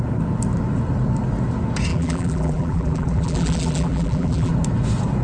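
Steady low room rumble with a few faint, small clicks and taps from handling an opened iPhone 6S and fitting parts at its bottom end.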